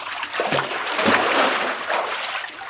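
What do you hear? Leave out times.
Water splashing in a small cement-lined pool as a person shoots out of a slide tunnel into it and moves about in the water. The splashing comes in several surges.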